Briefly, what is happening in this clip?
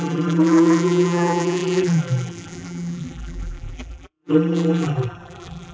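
Engine of a lifted ZAZ Zaporozhets 4x4 revving hard again and again as it tries to drive out of deep mud, each rev rising and falling. It is stuck, its wheels spinning with too little tyre tread to grip.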